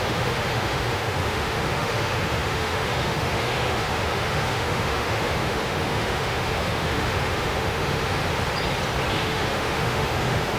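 Steady rushing of river water over rapids, an even noise that does not change.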